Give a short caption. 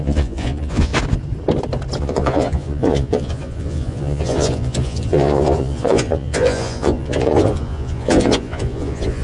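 Irregular knocks, clanks and rattles of items and tie-downs being handled and set in place while a load is secured, over a steady low hum.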